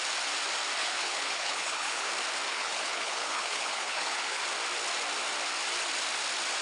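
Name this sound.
aircraft engine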